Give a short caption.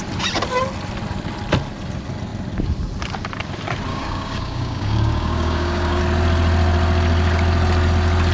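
Outboard motor on a fishing boat running.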